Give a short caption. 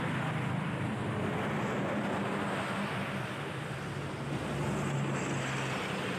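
Road traffic passing on a highway: vehicles, including a motorcycle, go by one after another, each swelling and fading, some with a low engine hum.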